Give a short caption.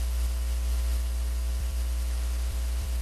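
Steady low electrical hum with faint hiss, the noise floor of the soundtrack.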